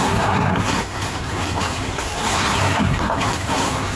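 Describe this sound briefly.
Yellow foam sponges soaked in thick soap suds squeezed by hand in a metal tray: wet squelching and crackling foam in several slow squeezes.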